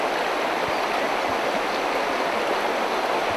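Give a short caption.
Steady rushing of a small river flowing over a shallow gravel bed.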